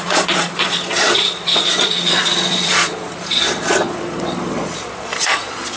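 A steel wheel spindle and wooden blocks shifted and scraped into place on a shop press bed: irregular rubbing and small knocks, with one sharp knock near the end.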